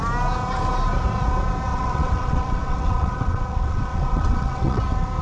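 Motor whine of a small ride-on Land Rover Defender replica car, rising in pitch as it picks up speed at the start and then holding steady, over a low rumble.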